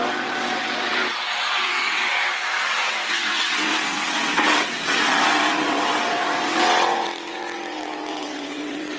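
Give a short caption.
Engines of the event vehicles, a school bus among them, running and revving as they drive the track, mixed with shouting and voices from the crowd. The sound drops out briefly several times.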